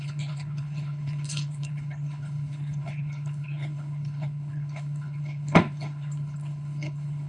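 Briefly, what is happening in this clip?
Chopsticks clicking and tapping against a ceramic plate while noodles are picked up and eaten, at irregular moments.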